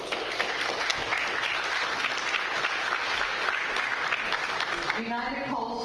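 Audience applauding. The clapping dies away a little after four and a half seconds in, and a person's voice takes over.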